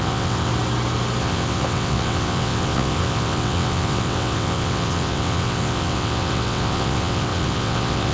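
Steady low electrical hum with a faint even hiss: room tone. Two faint ticks come about one and a half and two and a half seconds in.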